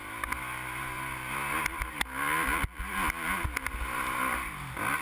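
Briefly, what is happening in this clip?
Yamaha motocross bike's engine under hard riding on a dirt track, revving up and dropping back again and again through turns and over bumps. Wind rushes over the helmet-mounted camera, with occasional sharp knocks.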